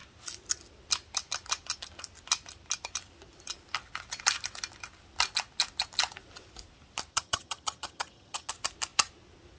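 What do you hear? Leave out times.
Wooden toothpicks fixed to gloved fingertips tapping rapidly on a large glass beer stein: quick runs of light clicks, some leaving a brief high glassy ring.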